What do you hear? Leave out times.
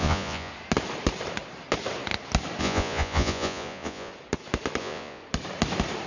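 Aerial fireworks shells bursting in quick succession.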